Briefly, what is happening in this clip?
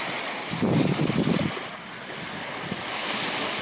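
Small lake waves lapping at a stony shoreline, with wind blowing across the microphone.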